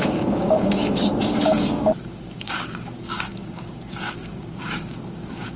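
A person chewing a crunchy snack close to the microphone: a run of short crunches and mouth clicks. A steady tonal background sound stops abruptly about one and a half seconds in.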